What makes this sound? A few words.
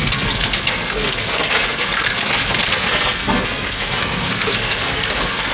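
rain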